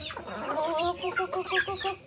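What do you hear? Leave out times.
A flock of chickens clucking, with four long drawn-out crows from roosters at different pitches.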